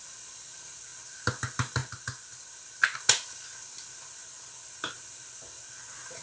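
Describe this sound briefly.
Ground meat and vegetables frying in a large skillet.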